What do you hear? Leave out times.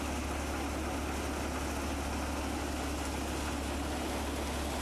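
Sonalika tractor's diesel engine running steadily under load while it drives a paddy thresher, with the thresher drum beating paddy straw. The sound is a continuous low engine drone with a steady machine rush over it.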